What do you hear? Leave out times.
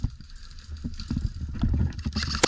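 Footsteps and gear rustle of a person walking over dry leaves and concrete, under a steady wind rumble on the microphone.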